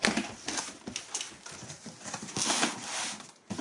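Cardboard shipping box being slit open along its packing tape with a box cutter and its flaps pulled open: a run of scrapes, taps and cardboard rustles, with a longer scraping noise about two and a half seconds in.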